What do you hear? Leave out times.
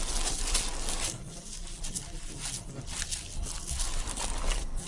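Wild boar rooting and moving through dry fallen leaves and twigs: irregular rustling and crackling of leaf litter.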